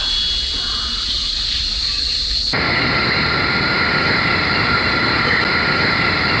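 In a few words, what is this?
insects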